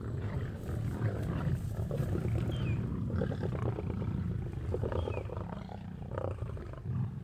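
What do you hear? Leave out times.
Lions growling and snarling without a break as they squabble over a buffalo calf carcass.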